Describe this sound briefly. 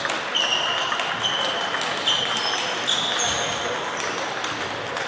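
Table tennis balls clicking off paddles and tables in irregular rallies, several matches playing at once, over a murmur of voices.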